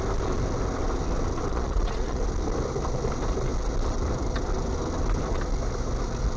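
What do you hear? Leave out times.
Engine and body rattles heard from inside an off-road vehicle's cabin as it drives slowly along a rough, rutted track, with occasional sharp knocks from bumps.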